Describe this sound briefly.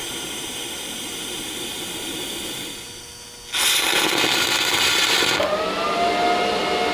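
MIG welder arcing on a tack weld without shielding gas.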